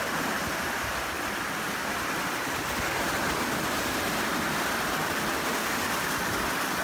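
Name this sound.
ocean waves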